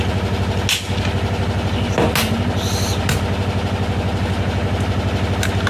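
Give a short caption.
Eggshells being cracked by hand.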